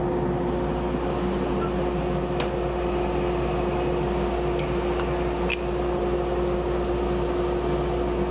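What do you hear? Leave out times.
Table-mounted router running with a steady motor hum.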